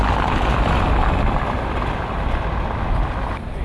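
Street traffic: a car driving past close by, with engine and tyre noise over a low rumble. The sound drops away abruptly near the end.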